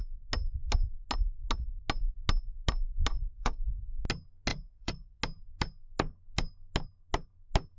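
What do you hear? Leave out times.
Hammer driving nails into pallet-wood stringers, spliced together for roof rafters.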